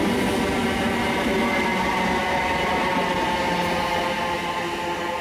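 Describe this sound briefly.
Electric multiple-unit trains at close range.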